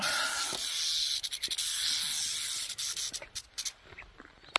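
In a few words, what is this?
rattlesnake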